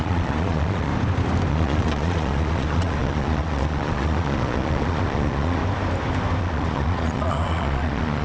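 Motor scooter running: a steady engine drone with road noise.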